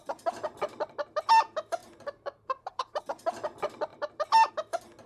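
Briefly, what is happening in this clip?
Chickens clucking: runs of rapid clucks with one louder squawk.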